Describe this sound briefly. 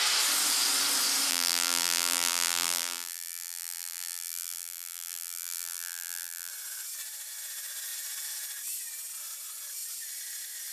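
Grinder grinding a weld bead flat on a metal cover.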